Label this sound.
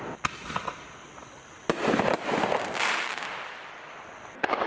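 firework shell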